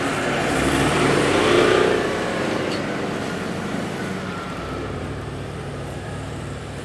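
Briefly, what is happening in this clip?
Four-wheel-drive engines revving hard during a snatch-strap recovery up a soft sand hill.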